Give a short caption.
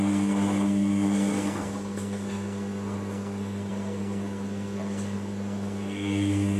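Samsung WF80 front-loading washing machine in its wash phase: the drum motor hums steadily as the wet load tumbles and sloshes in the drum.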